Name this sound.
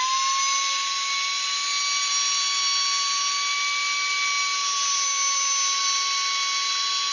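router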